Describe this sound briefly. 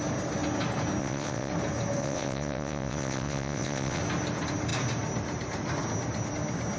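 Kom Silage KM 200+60 silage baling and wrapping machine running steadily: a loud, dense mechanical noise with a few steady hum tones and a high whine.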